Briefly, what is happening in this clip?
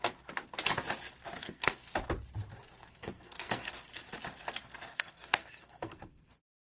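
Trading cards and card packs being handled by hand: wrapper crinkling with many irregular small clicks and taps.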